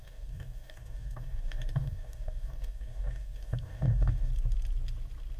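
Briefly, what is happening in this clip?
Muffled underwater sound picked up through a camera's waterproof housing: a steady low rumble of moving water, with scattered faint clicks.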